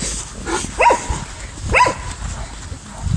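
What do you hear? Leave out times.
A dog barking.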